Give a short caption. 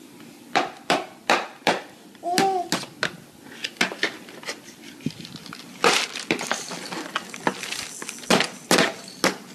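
Hard plastic toy pieces on a baby activity center clicking and knocking as a baby handles and bangs them: irregular sharp clicks, several close together, in bunches.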